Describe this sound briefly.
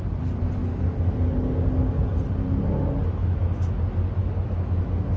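Steady low engine rumble, with faint short tones above it now and then.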